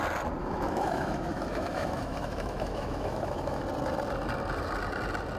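Skateboard wheels rolling over stone paving, a steady rumble with a single sharper tick about halfway through.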